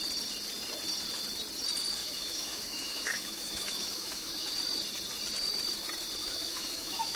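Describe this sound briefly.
Jungle ambience of calling insects, frogs and birds.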